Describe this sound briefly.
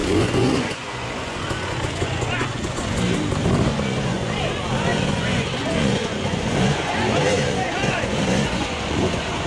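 Enduro dirt bike engines revving in bursts, rising and falling, as the riders climb a steep rocky section.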